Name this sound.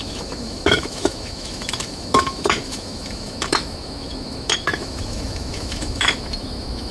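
pick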